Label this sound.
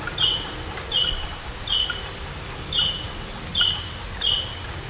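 bird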